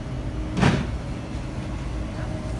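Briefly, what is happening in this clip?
Steady low background hum of a shop floor, broken by four short, sharp knocks or clacks.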